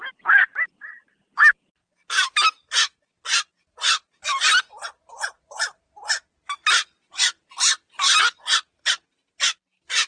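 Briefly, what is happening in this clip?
Black-crowned night herons calling with short, harsh 'kwok' squawks. A few spaced calls come first.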